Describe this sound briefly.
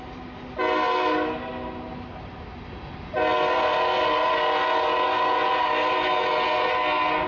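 Diesel freight locomotive's multi-note air horn sounding three blasts.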